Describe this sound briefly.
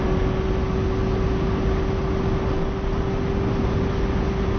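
Kawasaki Ninja ZX-6R inline-four running at a steady cruise, holding one constant engine note, with wind rushing over the microphone.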